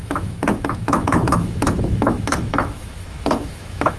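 Chalk tapping and scraping on a chalkboard as someone writes: about a dozen short, sharp, irregular taps, thinning out near the end.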